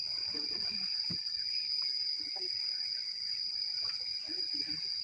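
An insect's steady, high-pitched continuous buzz, the loudest sound throughout. A few faint knocks and low murmurs underneath.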